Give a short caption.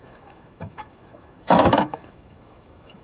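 Water splashing and light knocks against the side of a boat as a hooked largemouth bass is played at the surface and scooped up in a landing net.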